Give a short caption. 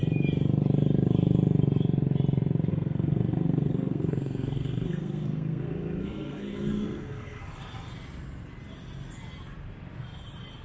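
Engine of a motor vehicle passing close by on the street.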